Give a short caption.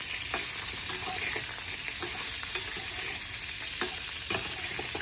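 Pointed gourd and potato sabzi frying in oil in a pan on a gas stove, sizzling steadily, with irregular clicks and scrapes of a spatula stirring it.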